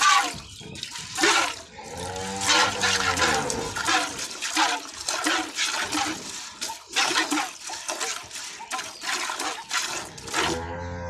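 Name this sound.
cow milking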